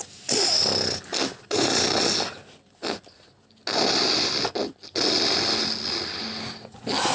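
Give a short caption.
A guinea pig sniffing and snuffling close to the microphone: a long run of short, breathy puffs broken by brief pauses, with a couple of sharp clicks.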